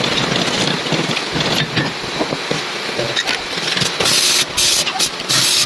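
Workshop metalwork on a sidecar wheel and fender: scattered knocks and clicks of metal parts being handled, then several hissing bursts from about four seconds in.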